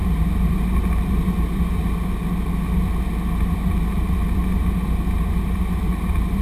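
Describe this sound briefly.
Cessna 150's four-cylinder Continental O-200 engine and propeller making a steady drone inside the cockpit.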